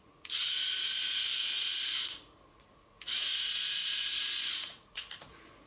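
Philips AquaTouch electric shaver's motor switched on and off twice, running in two steady whirring bursts of under two seconds each, with its casing opened. A few short clicks of handling follow.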